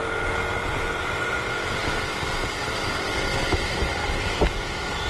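Riding a motorcycle in traffic: a steady rush of engine, road and wind noise on the microphone, with two short knocks about four seconds in.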